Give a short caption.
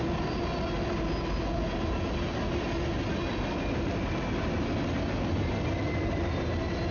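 Freight cars of a mixed freight train rolling past close by: a steady, loud rumble and clatter of steel wheels on rail, with thin high wheel squeals coming and going.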